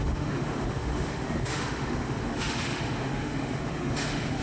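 Shipyard dock ambience: a steady low rumble of machinery, with short hissing bursts every second or two.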